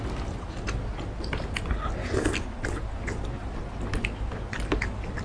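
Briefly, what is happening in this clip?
Close-miked chewing and biting of mouthfuls of spicy soup noodles, with many scattered sharp clicks and smacks.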